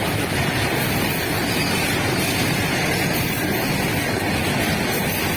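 Freight train of covered goods wagons rolling past, a loud, steady rumble of wheels on the rails.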